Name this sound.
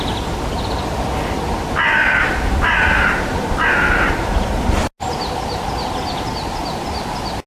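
crow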